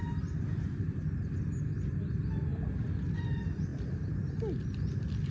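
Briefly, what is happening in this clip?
Roosters crowing and birds calling now and then, faint, over a steady low background rumble.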